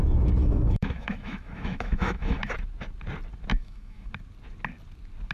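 Steady road and engine rumble inside a moving car, cutting off abruptly about a second in. Then come irregular crunching and scraping footsteps on a rocky dirt path.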